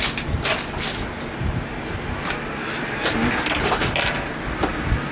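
Handling noise as a plastic bag and a cloth are moved about and spread on a desktop: several short rustles and crinkles at irregular intervals.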